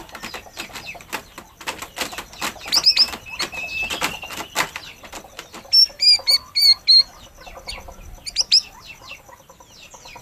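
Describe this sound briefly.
Chickens clucking.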